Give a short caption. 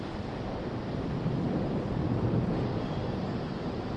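Strong wind blowing across the microphone.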